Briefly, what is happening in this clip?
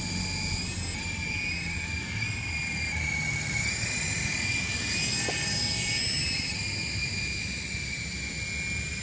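Syma S033G electric RC helicopter's motors and rotors whining steadily in flight, the high whine wavering slightly in pitch with the throttle.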